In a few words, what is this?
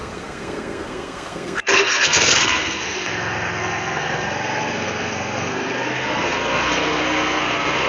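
motorcycle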